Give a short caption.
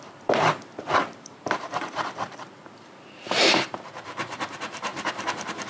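Oil pastel being rubbed and blended on paper with a small grey blending pad.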